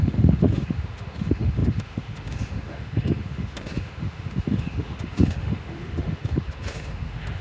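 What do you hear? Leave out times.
Gusty low rumble of wind on the microphone.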